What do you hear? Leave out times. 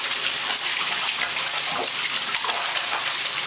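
Baby splashing and slapping the water with his hands in a plastic infant bathtub, irregular splashes over a steady hiss, with a few short baby babbles.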